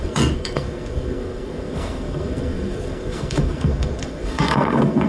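Screwdriver prying at the clutch front plate of an automotive A/C compressor, metal against metal: a sharp click about a third of a second in, a few small clicks, then a louder burst of scraping and clinking near the end.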